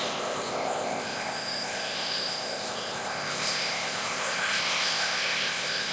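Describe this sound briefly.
Boeing 737 airliner's turbines running on the stand with a loud, steady whine and rush.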